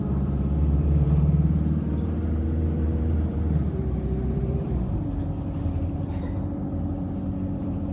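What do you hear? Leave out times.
A bus's engine and road noise heard from inside the passenger cabin.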